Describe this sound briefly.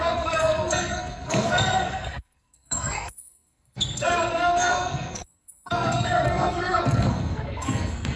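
Basketball game on a hardwood gym floor: ball bouncing and players' feet on the court, with voices shouting and calling out, echoing in a large gym. The sound drops out completely a few times.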